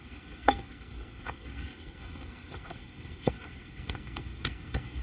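Irregular sharp pops and crackles, about a dozen, from cooking over a wood fire, coming more often in the second half.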